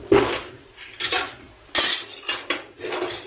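Kitchen utensils and dishes clinking and clattering off-camera: about six separate sharp knocks, the loudest about two and three seconds in, one leaving a brief high ring.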